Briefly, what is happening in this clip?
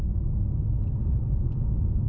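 Steady low rumble of a car's tyres and engine, heard from inside the cabin while driving along a rough, patched road, with a few light knocks.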